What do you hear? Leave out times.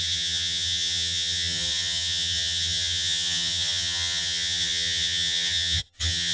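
Steady insect chorus, a shrill drone in several high bands.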